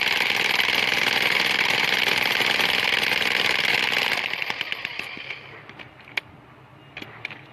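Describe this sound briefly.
Corded electric demolition hammer chiselling into hard rock in the ground.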